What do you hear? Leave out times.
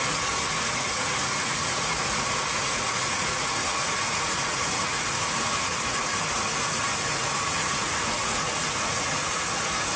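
Warm-rinse water pouring steadily into the tub of a belt-drive Whirlpool Supreme top-load washer.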